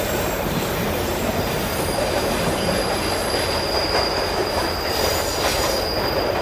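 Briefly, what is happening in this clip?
Train running on rails: a steady rumble with high, thin squealing tones from the wheels held over it, the squeal shifting in pitch a few times.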